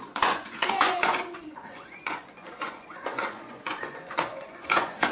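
Plastic balls clacking and rattling through a child's ball-drop ramp toy, a string of irregular sharp clicks.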